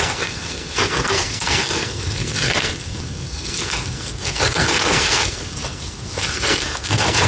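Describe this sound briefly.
Leafy branches rustling and crackling in bursts as a tree is handled and pruned, with a few sharp clicks among them.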